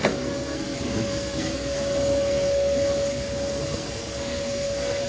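A steady hum at one pitch over a low rumble, with a few sharp clicks right at the start.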